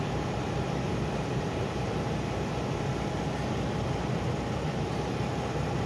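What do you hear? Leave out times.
Steady low rumble of idling diesel engines from heavy trucks and emergency vehicles, with no change in pitch or speed.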